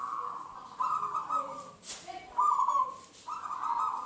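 Zebra dove (perkutut) cooing: four short trilled, rolling coo phrases in quick succession, about a second apart.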